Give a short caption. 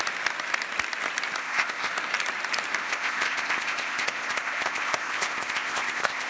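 A large crowd applauding in a church.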